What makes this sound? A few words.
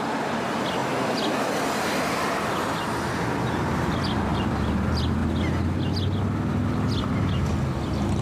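bird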